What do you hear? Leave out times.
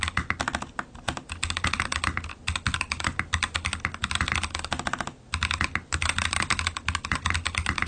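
Continuous fast typing on a mechanical keyboard with lubed Gazzew Boba U4T tactile switches, KAT-profile blank keycaps and lubed Cherry plate-mount stabilizers in an NK65 Entry Edition case, giving deep "thonky" keystrokes.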